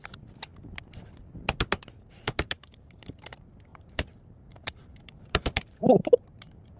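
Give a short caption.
Sharp metal clicks, clanks and scrapes as a slotted steel angle bracket is levered against a small transformer's steel frame to pry it apart; some of the clicks come in quick rattling runs.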